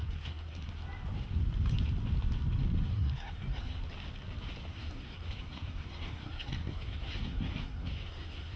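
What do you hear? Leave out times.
Goats walking over dry, stony ground: scattered hoof steps and scrapes over a steady low hum.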